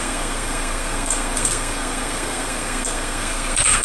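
Computer keyboard typing: a few scattered key clicks, then a quick run of keystrokes near the end.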